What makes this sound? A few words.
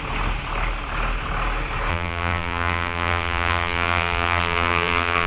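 loader engine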